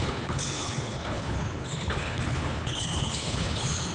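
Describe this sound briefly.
Basketballs being dribbled on a wooden gym floor, repeated bounces ringing in a large echoing sports hall.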